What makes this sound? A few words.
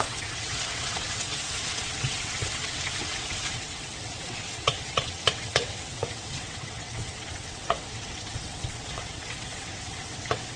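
frying onions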